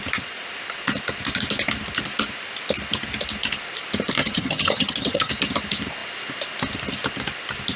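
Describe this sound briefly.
Typing on a computer keyboard: quick, irregular keystrokes in runs, broken by a few short pauses.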